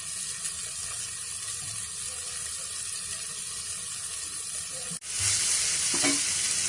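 Sliced onions and green peppers sizzling in a hot nonstick wok while being stirred with a plastic spatula, a steady frying hiss. A little past five seconds in the sound breaks off for an instant and comes back louder.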